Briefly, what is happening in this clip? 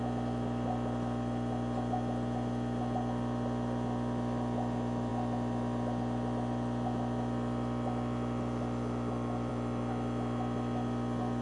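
Aquarium air pump humming steadily, a constant low mains-frequency buzz with no change.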